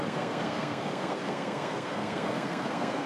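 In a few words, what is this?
ocean wave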